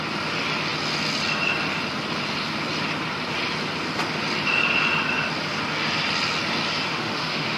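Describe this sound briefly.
Steady drone of heavy construction machinery running.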